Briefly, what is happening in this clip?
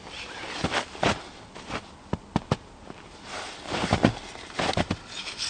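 Footsteps crunching in snow, uneven and irregular, with a few sharp clicks between them.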